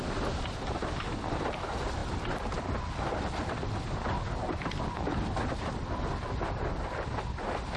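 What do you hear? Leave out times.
Wind buffeting a GoPro microphone over water rushing past a windsurf board under sail, with frequent short splashes.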